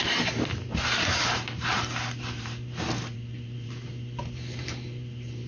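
Steel chisel scraping hot glue off a particleboard surface in a run of quick strokes, then a few lighter scrapes, after which only a low steady hum remains.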